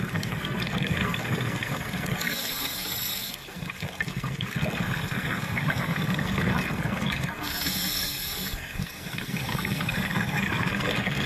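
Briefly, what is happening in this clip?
Scuba regulator breathing heard underwater.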